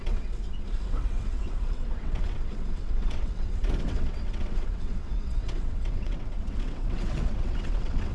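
Cabin noise of a MAN city bus under way, heard from the driver's seat: a steady low drone from the engine and tyres on a wet road, with rattles and creaks from the bodywork.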